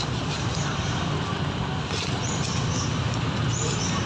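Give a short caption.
Infant macaques giving faint, short high-pitched squeaks, several scattered through, with a few light taps.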